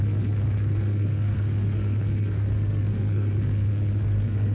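Airliner cabin noise in flight: a loud, steady drone of engines and rushing air, with a strong low hum underneath.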